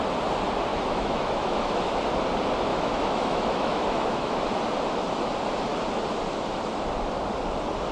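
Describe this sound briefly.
Pacific Ocean surf breaking and washing continuously onto a sandy beach, a steady rushing wash with no single wave standing out, with wind blowing.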